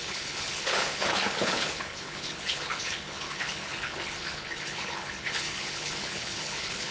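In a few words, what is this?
water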